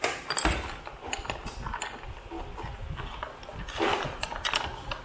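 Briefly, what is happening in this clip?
A spoon or stirrer stirring an iced coffee in a tall drinking glass, with ice and the stirrer clinking irregularly against the glass.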